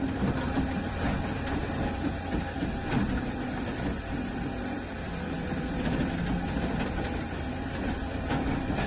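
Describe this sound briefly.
Volvo excavator's diesel engine running steadily, heard from inside the cab while the boom and bucket are worked from the levers.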